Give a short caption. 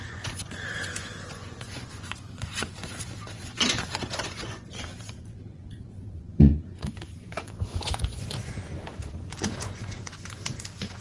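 Pokémon trading cards being handled: scattered light rustles and clicks of card stock.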